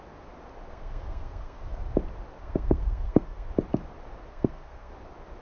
woodpecker's morse in wintery swamp
Lithuania, 25 February 2013